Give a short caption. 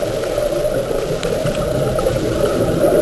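Underwater ambience picked up by a diver's camera: a steady, muffled rushing of water.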